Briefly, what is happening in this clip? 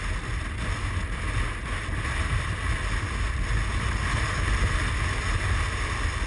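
Suzuki Burgman 400 scooter's single-cylinder engine pulling away and running at road speed.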